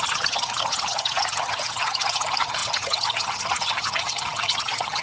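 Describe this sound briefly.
Tiered garden fountain running: water spilling from the upper bowl into the basin, a steady trickling splash.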